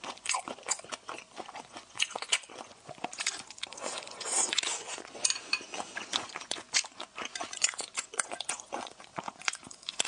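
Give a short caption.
Close-miked chewing and crunching of spicy raw shrimp, a dense, irregular run of sharp crunches and bites.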